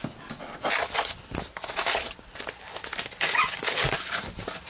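Cardboard shipping box being opened by hand: packing tape pulled loose and the cardboard flaps scraping and creaking. The sounds come as irregular rips and scrapes, loudest in the last second and a half.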